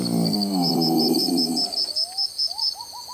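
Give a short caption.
Crickets chirp in an even, rapid high pulse throughout.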